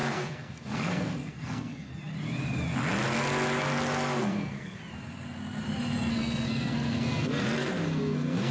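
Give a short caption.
Monster truck engine revving hard over and over, its pitch climbing and falling with each burst of throttle.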